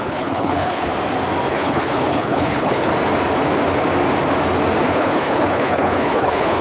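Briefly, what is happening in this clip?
MTR metro train heard from inside the car as it pulls away and runs through the tunnel.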